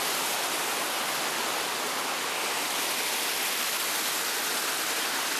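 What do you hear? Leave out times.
Rushing water of a rocky forest stream cascading over boulders.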